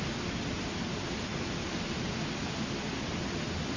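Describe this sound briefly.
Steady rush of river rapids, a low, even wash of water.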